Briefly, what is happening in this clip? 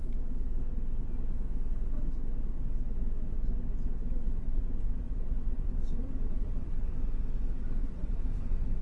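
Toei city bus running: a steady low engine and drivetrain rumble with no change in speed.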